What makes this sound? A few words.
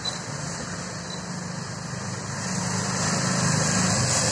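vehicle horn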